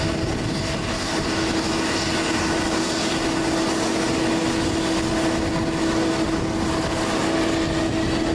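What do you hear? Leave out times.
Rolls-Royce Trent XWB turbofans of an Airbus A350-900 running at low taxi thrust: a steady jet whine over a broad rush.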